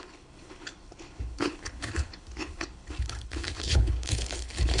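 Knife and fork cutting into a breaded chicken Kiev on a wooden board: crunching of the crumb coating and irregular knocks of the knife on the board. It starts quietly and grows louder and busier after about three seconds.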